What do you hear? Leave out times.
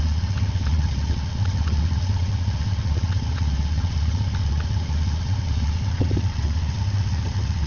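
Vauxhall Senator's C30NE 3.0-litre straight-six engine idling steadily with an even low rumble.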